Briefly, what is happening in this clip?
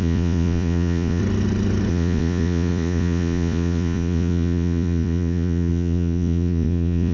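Stearman PT-17 biplane's seven-cylinder radial engine running steadily at cruise power, heard from inside the cockpit in flight with a steady rush of air.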